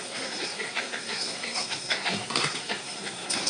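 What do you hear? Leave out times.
A dog and a cat play-fighting on a carpeted cat tree: faint scuffling and a few soft knocks of paws on the platforms, with the dog's soft breathing.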